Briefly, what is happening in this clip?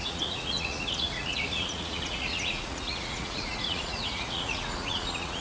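A dense chorus of many songbirds chirping and trilling without a break, over faint steady background noise.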